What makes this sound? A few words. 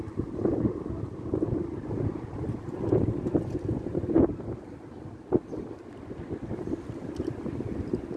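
wind noise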